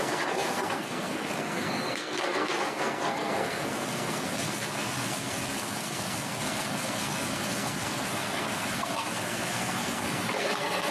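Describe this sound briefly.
Mushrooms sizzling in sauce in a stainless steel sauté pan over a gas burner, with the pan rattling on the grate as it is shaken and a metal spoon clinking and scraping against it.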